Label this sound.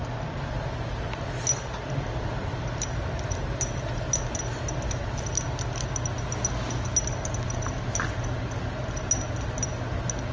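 dog collar tags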